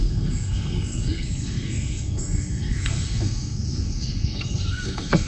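Several birds chirping and calling in short, quick notes over a steady low rumble, with a sharp click just after the start.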